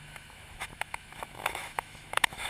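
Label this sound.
motorboat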